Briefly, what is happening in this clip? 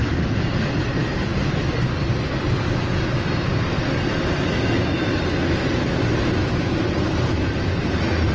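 Freight train cars rolling past on the track, a loud, steady noise of steel wheels on rail.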